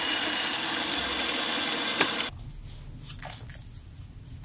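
Vertical milling machine running steadily while drilling a hole in a clamp jaw, with a single click about two seconds in. Half a second later the running stops, and faint short brushing strokes follow as chips are swept off the vise.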